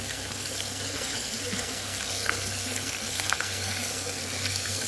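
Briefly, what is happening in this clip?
Whole tilapia frying in hot oil in a skillet: a steady sizzle with a few small crackles.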